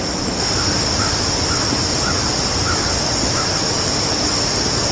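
Steady high-pitched chorus of crickets in a late-summer field, with a few faint short chirps repeating about twice a second during the first few seconds.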